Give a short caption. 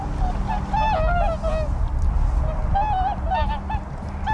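A flock of whooper swans calling: many short, bugling honks overlapping and following one another in quick succession.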